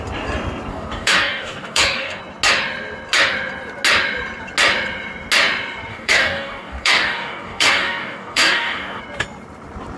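Hammer striking metal at a borewell drilling rig: eleven steady blows, about 1.4 a second, each ringing and fading before the next.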